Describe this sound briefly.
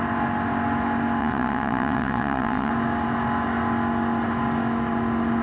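Stock car's V8 engine running flat out at a steady, unchanging pitch as it laps the oval, with rushing noise beneath.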